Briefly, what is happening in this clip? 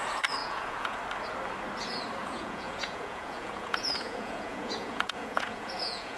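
Birds chirping.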